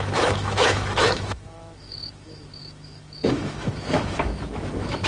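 Wet clothes scrubbed by hand in a washing basin, three quick strokes. Then crickets chirping in short, evenly spaced chirps, with soft rustles and knocks near the end.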